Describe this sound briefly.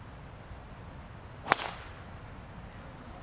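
A golf club strikes a ball off the tee.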